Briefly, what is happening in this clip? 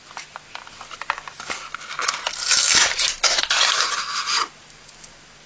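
Small cardboard box of a Furuta Choco Egg rustling lightly as it is turned in the fingers.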